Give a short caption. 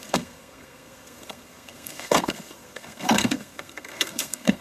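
Honeybees buzzing in short passes close to the microphone, mixed with irregular sharp clicks and knocks.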